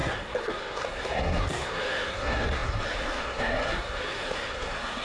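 Mountain bike rolling down a rock slab and dirt trail: a steady tyre rumble and bike rattle, with several sharp knocks, the loudest about one and a half seconds in.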